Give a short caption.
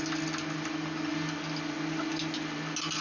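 Scattered clicks and clinks of metal parts and tools being handled on an aluminium extrusion frame.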